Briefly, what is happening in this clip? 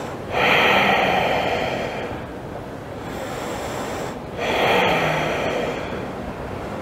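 A person breathing slowly and audibly while holding a standing yoga pose, faint.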